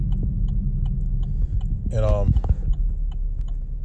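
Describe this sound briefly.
Steady low rumble and hum throughout.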